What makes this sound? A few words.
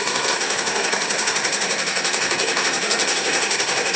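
lathe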